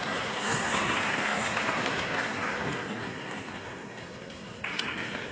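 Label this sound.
applause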